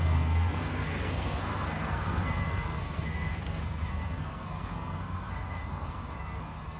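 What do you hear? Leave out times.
Diesel lorry engine running, with its reversing alarm sounding a single high beep over and over at a steady pace.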